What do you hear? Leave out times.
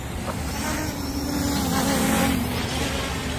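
Road traffic.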